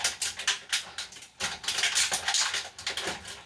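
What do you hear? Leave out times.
Jars, bottles and plastic containers clinking and knocking as they are shifted around in a refrigerator's door shelves, a quick, irregular run of knocks throughout.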